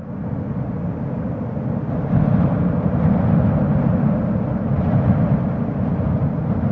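A steady, low rumbling roar with a hiss above it. It swells a little about one and a half seconds in and eases off near the end.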